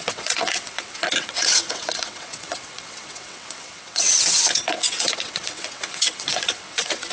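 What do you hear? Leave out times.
Workshop clatter of a wood frame being clamped up: repeated clicks and knocks from boards and metal bar clamps being handled and set, with several short runs of a cordless drill driving screws.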